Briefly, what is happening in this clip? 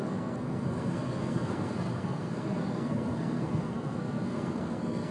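Steady rumble of a car driving, heard from inside the cabin.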